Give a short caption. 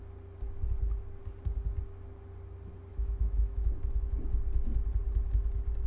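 Light, irregular clicking from a computer mouse and keyboard, over an intermittent low rumble and a faint steady hum.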